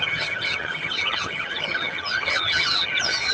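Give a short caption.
A dense chorus of birds chirping in rapid repeated notes, with a few short descending whistles.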